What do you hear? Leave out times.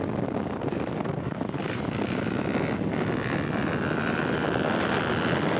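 Dirt bike engine running under throttle while the bike is held up in a wheelie.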